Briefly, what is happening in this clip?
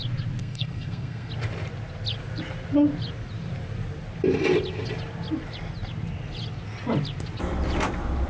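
A fly buzzing close by, with scattered knocks and clatter of household handling.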